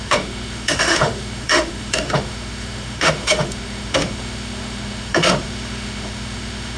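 Metal utensil scraping and clacking against a skillet in short, irregular strokes while spreading butter over frying tilapia fillets, with a steady low hum underneath.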